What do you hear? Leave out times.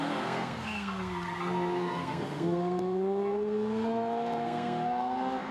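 Mazda RX-8's rotary engine revving hard through an autocross run.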